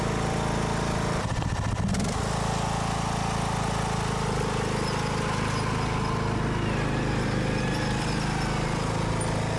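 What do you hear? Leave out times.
John Deere D105 riding lawn tractor's engine running steadily as it drives across the lawn.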